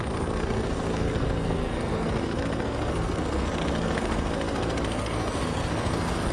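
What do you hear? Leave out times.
T129 attack helicopter's rotor and twin turboshaft engines running steadily at close range, with a high engine whine over the rotor's low tones.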